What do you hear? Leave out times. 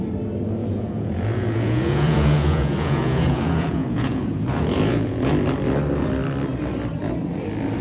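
Several quad bike engines running hard and revving as they race on a dirt track, pitch rising and falling with the throttle.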